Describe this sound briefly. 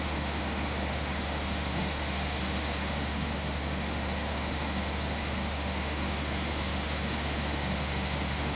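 Large band sawmill running steadily as its blade saws through a big trembesi (rain tree) log, with a constant low motor hum under the hiss of the cut.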